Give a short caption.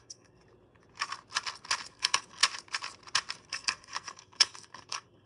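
GAN 249 V2 2x2 speedcube being turned by hand: one click, a short pause.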